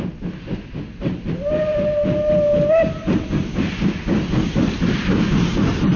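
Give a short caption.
kkStB class 310 four-cylinder compound steam locomotive 310.23 working an express train.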